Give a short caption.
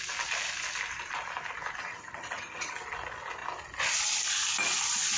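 Hot oil sizzling in a frying pan as ginger-garlic paste is stirred into fried onions with a spatula.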